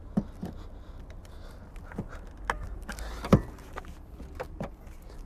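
Cold-stiffened DC fast-charger cable plug being worked into a Volkswagen ID.4's charge port: scattered clicks and knocks, the loudest about two-thirds of the way through, over a low steady rumble.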